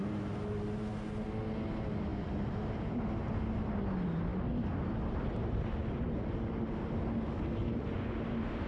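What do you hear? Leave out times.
1998 Sea-Doo GSX jet ski's two-stroke engine pulling hard.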